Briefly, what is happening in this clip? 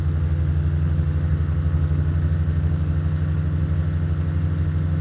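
Ultralight's 65 hp Rotax 582 two-stroke twin and three-blade Warp Drive propeller droning steadily in flight, holding an even pitch throughout.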